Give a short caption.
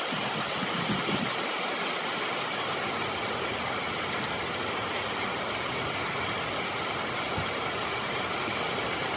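Steady rush of water pouring over a dam spillway and churning below it.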